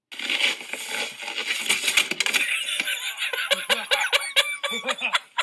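Audio of the fails-compilation video starting up: a dense, noisy clatter with many rapid sharp clicks and knocks, beginning about half a second in after a short silence.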